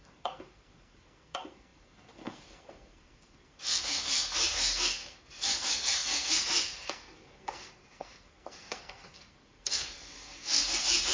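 RC glider's wing servos driving the flaps and ailerons as the transmitter controls are moved, in three bursts of buzzing gear rasp about three and a half, five and a half and nine and a half seconds in. A few light clicks of the transmitter's controls come earlier.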